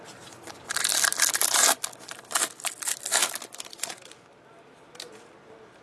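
A foil trading-card pack wrapper torn open with a loud ripping crinkle about a second in, followed by a couple of seconds of lighter crackling as the wrapper is crumpled and the cards are pulled out.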